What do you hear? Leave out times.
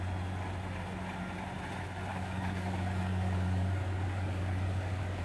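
Kubota DC-70G rice combine harvester running steadily with a low engine hum as it cuts and threshes rice.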